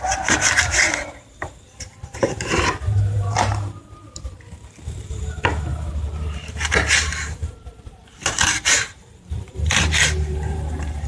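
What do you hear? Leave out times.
Kitchen knife slicing red chillies on a wooden cutting board: irregular strokes of the blade scraping and tapping against the wood.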